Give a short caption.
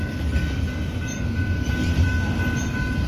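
Steady rumble of a Union Pacific coal train.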